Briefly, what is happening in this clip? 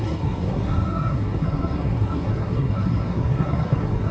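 Tractor-trailer's diesel engine running with a steady low rumble as the rig backs up.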